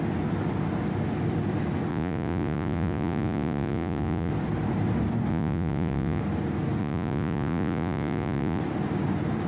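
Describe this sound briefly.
Cabin noise of a 2015 Gillig 29-foot hybrid bus underway, heard from a passenger seat: a steady drone from its Cummins ISB6.7 diesel and Allison hybrid drive mixed with road noise.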